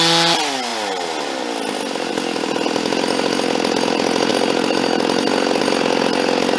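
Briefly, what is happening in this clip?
Ported Stihl MS460 Magnum two-stroke chainsaw, its exhaust a bark box over a gutted muffler, running on a chainsaw dyno.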